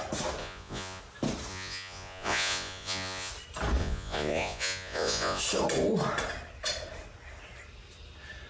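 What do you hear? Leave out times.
Irregular clinks, clicks and knocks of metal hand tools, a socket wrench among them, being worked on an engine.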